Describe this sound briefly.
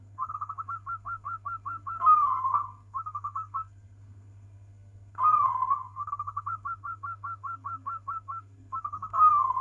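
Local zebra dove (perkutut) singing in the 'warung kebek' style.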